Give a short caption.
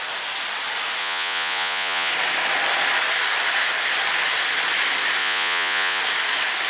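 Lionel GE U36C O-gauge model diesel and its coal hopper cars rolling around the track: a steady rushing rumble of wheels on rails with a faint low hum.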